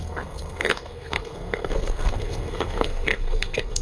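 Close-miked chewing of a crumbly grey substance, with many small sharp crunches and crackles through the mouthful.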